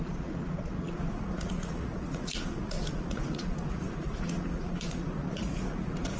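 Thick cream cheese filling sliding out of a glass batter bowl onto cake batter in a metal pan, faint and squishy, with a few light clicks of a spatula against the glass over a low steady hum.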